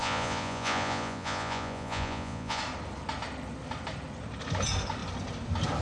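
Demolition debris of brick and concrete clattering and knocking down from a building being torn open by a wrecking ball, in sharp irregular knocks about every half second. Under it the crane's engine runs with a steady hum, growing louder about four and a half seconds in.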